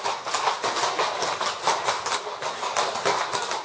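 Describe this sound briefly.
Horses' hooves clip-clopping on a paved stone street, a steady run of sharp, uneven strikes from horses walking past.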